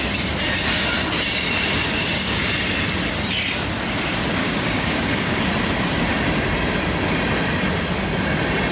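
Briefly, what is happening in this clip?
Freight train cars — mostly tank cars — rolling past on a curve with a steady rumble.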